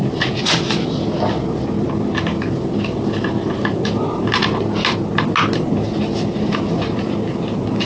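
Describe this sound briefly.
Scattered light clicks and taps of a small screwdriver working on the plastic body of a quadcopter drone during disassembly.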